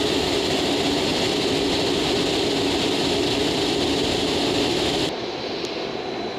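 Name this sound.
electric locomotive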